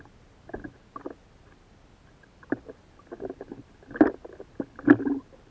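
Sea water lapping and sloshing at the surface, heard muffled through a waterproof camera housing, with scattered knocks and two louder ones about four and five seconds in.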